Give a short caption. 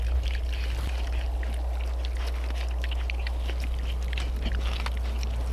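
Piglets eating vegetable scraps off the ground: a run of irregular small crunching and chewing clicks with snuffling, over a steady low rumble.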